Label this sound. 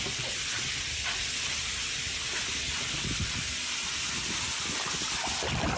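water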